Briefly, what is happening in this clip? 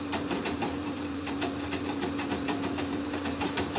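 JCB machine running with a steady engine hum.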